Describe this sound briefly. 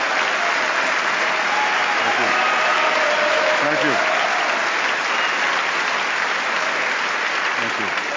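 A large audience applauding at length, with scattered voices in the crowd.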